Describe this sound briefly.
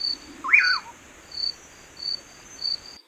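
Insect chirping.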